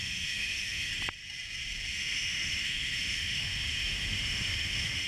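Zip line trolley running fast along the steel cable: a steady, high whirring hiss, with wind rumbling on the microphone beneath it. The sound drops out briefly about a second in.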